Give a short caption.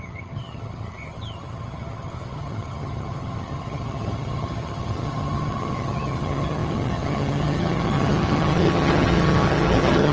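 Diesel-hauled freight train approaching and passing close by.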